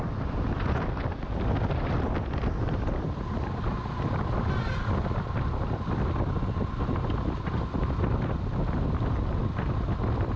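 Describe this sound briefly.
Wind rushing over the microphone of a camera on a moving Royal Enfield Himalayan, with the bike's single-cylinder engine running steadily beneath at cruising speed.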